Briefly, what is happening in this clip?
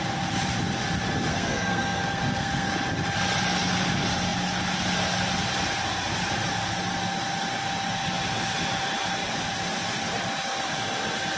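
Fire engine running its water pump, a steady engine hum under the continuous rushing hiss of the high-pressure hose jet.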